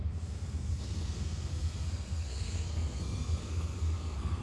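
Diesel locomotive engine running with a steady low rumble as the locomotive starts to move during shunting, with a hiss joining about half a second in.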